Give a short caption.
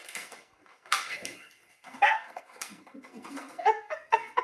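People eating popcorn out of paper cups with their mouths, no hands: the cups knock and scrape on the table and popcorn is crunched, with short voice-like squeals and cries in between.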